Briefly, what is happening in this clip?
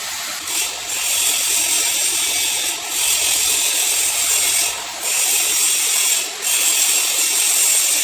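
Machine-shop lathe running, turning a screw shaft, with irregular clicking and ticking over a steady hiss.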